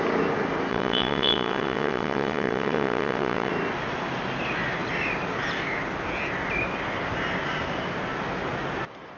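Steady city street traffic noise with a low hum underneath, two short high beeps about half a second in, and bird chirps in the middle. Near the end it cuts abruptly to a quieter hush.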